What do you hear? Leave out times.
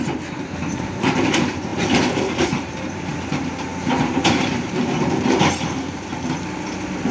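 Hydraulic excavator working: its diesel engine running steadily under load, with irregular clanks and rattles from the bucket as it digs and dumps soil into a dump truck.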